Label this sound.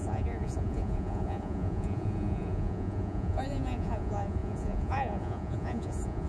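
car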